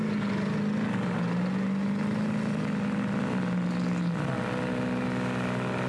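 Big engines of lifted off-road trucks running under load as they churn through deep mud, the engine note shifting in pitch a few times.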